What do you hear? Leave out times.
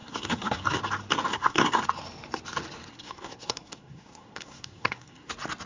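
Opinel folding knife shaving a wooden spoon blank by hand: irregular cutting strokes that scrape through the wood, with sharp little clicks as shavings come away.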